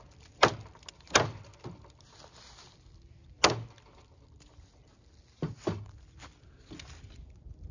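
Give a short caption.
Dry pine knot being bashed against a tree stump to break it open: a series of sharp wooden knocks.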